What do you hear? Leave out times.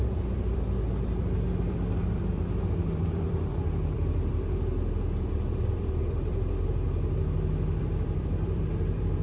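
Inside the cabin of an Orion hybrid electric bus under way.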